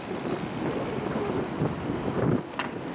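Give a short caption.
Steady rough rumble of a large ship manoeuvring close to the quay, mixed with wind noise.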